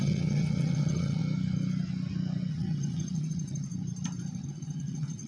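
Small motor scooter engine running at an even pitch, loud at first and then fading steadily as it moves away.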